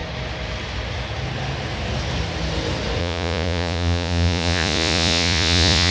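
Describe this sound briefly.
A rail vehicle, a train or a tram, rumbling and clattering past.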